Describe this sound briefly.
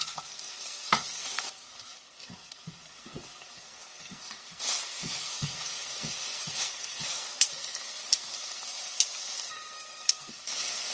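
Scattered knocks and clatters of kitchenware.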